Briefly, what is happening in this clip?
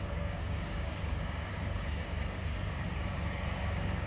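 Kirovets K-700A tractor's diesel engine working under load as the tractor drives through bog mud on a trailer recovery: a steady deep drone with a faint high whine above it.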